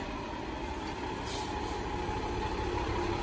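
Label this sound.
fire engine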